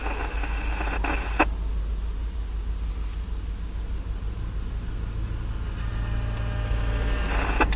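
Low rumble of an approaching diesel freight locomotive, with a steady engine hum coming up from about four and a half seconds in. A burst of scanner-radio static at the start cuts off abruptly about one and a half seconds in.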